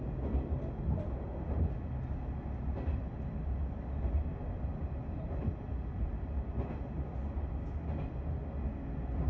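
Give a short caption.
Diesel railcar running along the track, heard from inside: a steady low rumble of engine and wheels, with occasional sharp clacks as the wheels cross rail joints.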